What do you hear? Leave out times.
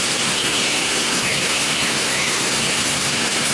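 Forest rain ambience: a steady hiss of rain with faint, flickering high chirping running through it, and a couple of soft ticks.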